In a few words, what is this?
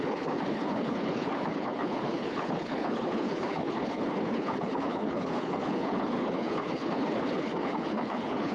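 freight train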